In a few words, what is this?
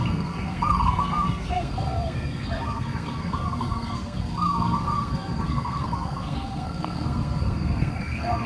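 bird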